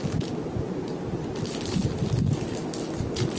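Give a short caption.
Puppy wriggling on its back among blankets and plush toys, making faint crinkling and rustling in several short spells, with a few soft thumps.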